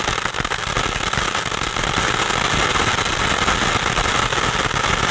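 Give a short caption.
Sky King 'Star Show' crackling shower ground fountain firework burning: a dense, continuous crackling of popping stars over the steady rush of its spark jet.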